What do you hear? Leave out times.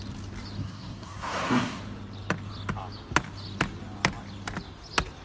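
Plastic protective wrapping being ripped off a sheet-metal roofing coil.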